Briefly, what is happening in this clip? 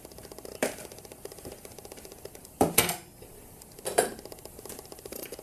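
Kitchen utensils knocking and clinking as a plastic mixing bowl and spatula are handled against a metal baking pan.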